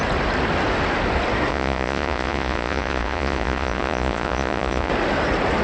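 Shallow mountain river running over a bed of rounded stones: a steady rush of water.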